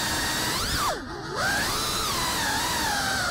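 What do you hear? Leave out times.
FPV racing quadcopter's brushless motors and propellers whining loudly, the pitch rising and falling as the throttle changes.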